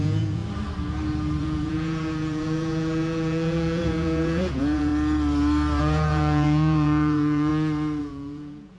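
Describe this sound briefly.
Mini dirt bike engines running hard as the bikes ride past.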